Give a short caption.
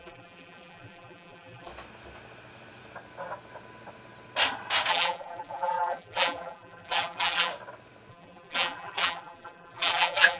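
Linear servo motor axis whose carriage makes quick back-and-forth moves along its rail at high speed and acceleration.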